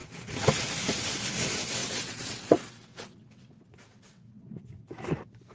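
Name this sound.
handling noise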